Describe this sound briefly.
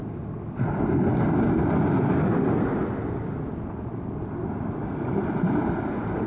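Small surf washing onto a shell-covered beach, mixed with wind buffeting the microphone.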